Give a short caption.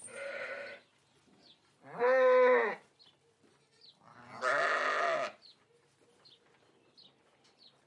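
Flock of sheep bleating.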